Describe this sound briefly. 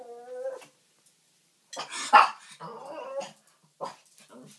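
Miniature Pinscher giving warning barks in a guarding mood.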